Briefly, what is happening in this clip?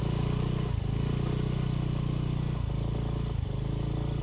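Small motorbike engine running as it is ridden.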